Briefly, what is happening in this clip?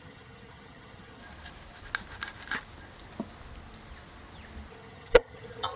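Large knife blade scraping along a tuna's skin on a wooden chopping block, with a few small clicks.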